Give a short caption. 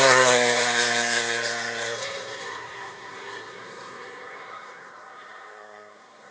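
Radio-controlled scale P-51 Mustang model's engine and propeller in a low fly-by.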